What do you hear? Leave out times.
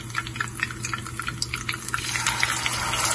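Hot oil in a frying pan giving scattered crackles.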